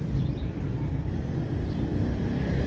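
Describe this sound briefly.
A motor vehicle passing by.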